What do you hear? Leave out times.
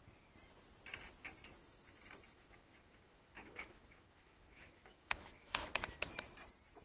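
Ferrets scrabbling about a wire-mesh hutch.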